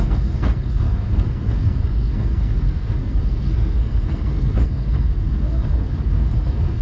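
Great Orme Tramway car, a cable-hauled tram, running along its rails: a steady, heavy rumble with a few sharp clicks and knocks from the track.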